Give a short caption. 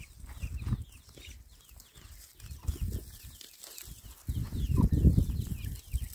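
Chicks peeping in many short, high, falling chirps, with a hen clucking now and then.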